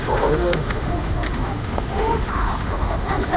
Viaduct Pond, Hampstead, London - Frozen Pond
Hampstead Heath frozen pond, kids playing with the ice, breaking ice, ice sounds, pulling a dog from the water